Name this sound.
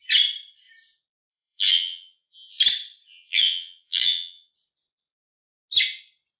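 budgie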